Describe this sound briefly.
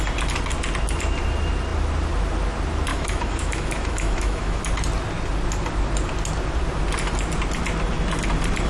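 Typing on a computer keyboard.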